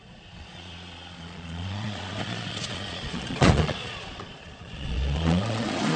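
First-generation Toyota RAV4's engine revving under load as it pulls through deep sand. The revs rise about a second in and again near the end. A single sharp knock comes a little past halfway.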